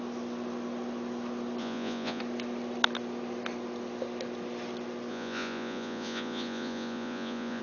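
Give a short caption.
A steady low electrical-sounding hum, with a few scattered light clicks and taps.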